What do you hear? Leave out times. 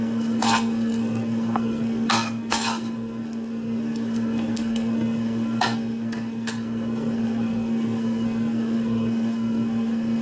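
Metal fork clinking and scraping against a plate while eating, in scattered sharp clicks, some in quick clusters, over a steady low hum.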